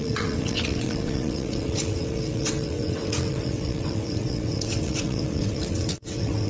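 Crickets chirping steadily in the background, over a low steady hum, with a few faint scattered clicks and a brief dropout about six seconds in.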